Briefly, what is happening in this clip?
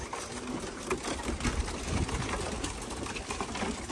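A loft full of homing pigeons cooing, with scattered short claps and clatters of wings and birds moving about the nest boxes.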